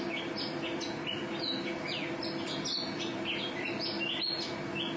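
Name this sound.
white-eye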